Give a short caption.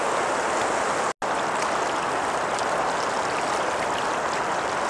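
Steady rush of the Grand River's current flowing past the bank.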